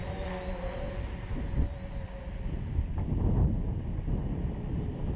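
Tricopter's electric motors and propellers whining in flight, a high steady tone that drifts slowly lower, with wind buffeting the microphone.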